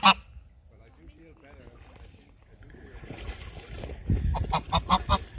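Domestic white geese honking: a loud honk right at the start, then after a few quiet seconds a quick run of honks, about five a second, lasting roughly a second near the end.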